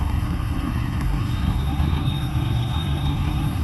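Automated rail welding machine's power unit running with a steady, even low drone while the rail ends are heated, a faint high whine coming in partway through.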